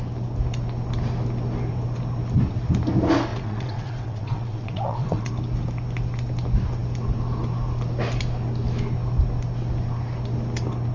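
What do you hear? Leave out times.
Kittens mewing a few times in short, high calls.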